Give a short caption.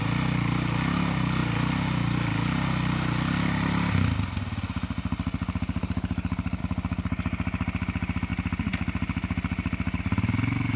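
Sport quad's engine revving hard as its rear wheels spin in deep mud.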